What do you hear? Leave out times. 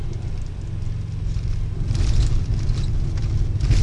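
Subaru driving on a gravel road, heard from inside the cabin: a steady low engine drone that shifts in pitch now and then, over the rush of tyres on gravel. A few brief louder rushes of road noise stand out.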